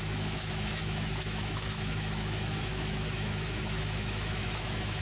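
A motor running steadily, a low even hum that does not change, with a few faint brief rustles and high chirps over it.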